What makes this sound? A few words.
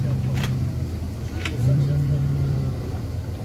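motorboat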